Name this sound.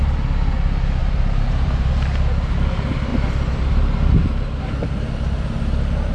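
car engine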